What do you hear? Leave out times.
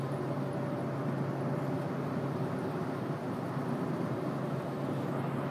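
Steady road and engine noise of a car cruising at freeway speed, heard from inside the cabin.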